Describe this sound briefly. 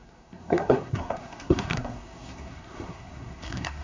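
Plastic clicks and knocks as a camera is handled and fitted onto the underside of a DJI Inspire 1 quadcopter.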